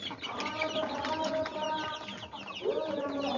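A flock of chicks peeping constantly, a dense chatter of short, falling chirps. A longer, lower drawn-out call from an adult bird starts about three quarters of the way through.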